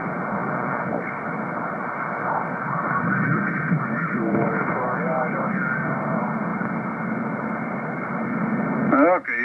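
Shortwave radio reception on the 40-metre band played through a Heil Sound powered speaker: steady static hiss as the receiver is tuned across the band, with faint, garbled snatches of sideband voices about halfway through. Near the end a strong station's voice comes in clearly.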